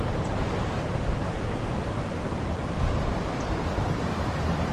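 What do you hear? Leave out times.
Wind buffeting the microphone: a rough, uneven low rumble over a steady rushing hiss.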